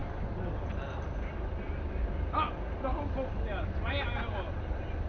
kreuzberg, kottbusser str. - 1.mai, strassensperre u. -verkauf / roadblock, street seller
01.05.2009 22:10 strassenverkauf von getränken an einer strassensperre am rande der auseinadersetzungen zum 1.mai in kreuzberg / street selling of drinks at a roadblock close to the kreuzberg mayday conflicts.